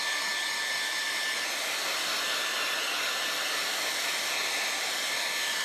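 Small handheld hair dryer running steadily: a rush of air with a high motor whine over it, switched off near the end, the whine falling away as it stops.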